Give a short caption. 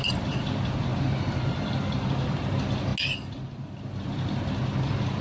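Three short, sharp clinks of crockery or a utensil against a dish.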